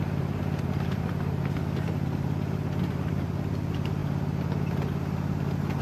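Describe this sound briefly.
Small engine of a ride-on miniature railroad train running at a steady pitch as the train rolls along the track, with scattered light clicks and rattles.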